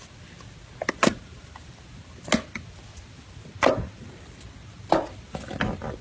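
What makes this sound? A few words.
slime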